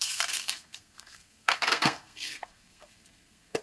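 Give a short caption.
Plastic packaging bag crinkling in two long stretches as the egg cooker's parts are unwrapped, between short clicks and taps of the cooker's hard plastic lid and base being handled.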